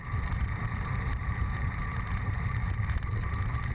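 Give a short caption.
Wind and road rumble on the microphone of a bicycle-mounted action camera while riding: a loud, steady low rumble with a faint steady hum above it.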